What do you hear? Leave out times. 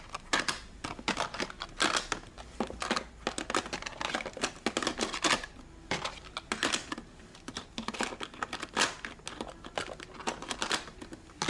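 Rapid, irregular clicking and clacking of small plastic items handled on a counter: contact lens cases, dishes and tweezers being picked up, opened and set down.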